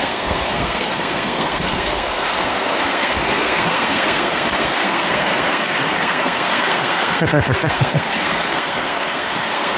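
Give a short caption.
Steady rushing of a river's flowing water.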